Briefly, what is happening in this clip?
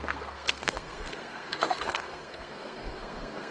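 Shallow river riffle running over stones, a steady rush of water, with a few short sharp clicks over it.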